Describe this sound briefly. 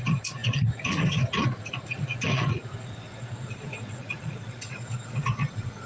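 Aluminium Mountain Dew Kickstart cans clinking and knocking against each other and the wire shelves of a refrigerated display cooler as they are moved and set in place by hand.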